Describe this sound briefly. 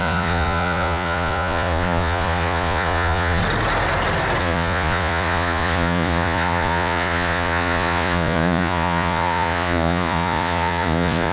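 A Scania truck's diesel engine running loud through its open, free-flow side exhaust pipe.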